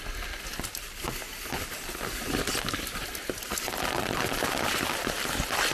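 Light, steady rain pattering, with scattered sharp drips and clicks close by, and a louder stretch of dense crackling about four seconds in.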